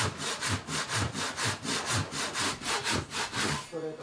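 Japanese ryoba pull saw rip-cutting a wooden block with its rip-tooth (tatebiki) side, in quick even strokes of about five a second, stopping about four seconds in. This side of the saw has been cutting crooked, curving off the line, and has not yet been sharpened.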